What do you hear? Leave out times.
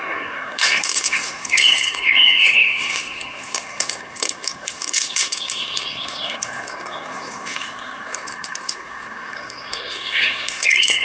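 Small forest birds chirping in short repeated phrases.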